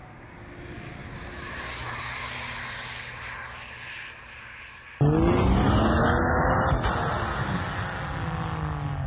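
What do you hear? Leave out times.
Off-road 4x4 SUV engines working hard through deep snow, in three cut-together shots. The first is loud and strained, with a wavering whine.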